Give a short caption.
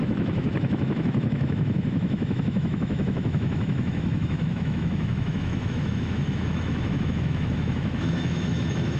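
Boeing CH-47 Chinook tandem-rotor helicopters running loudly.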